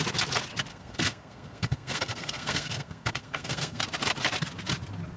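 Irregular scrapes, taps and rustles of hands working inside a countertop fridge opening, with several sharper knocks scattered through.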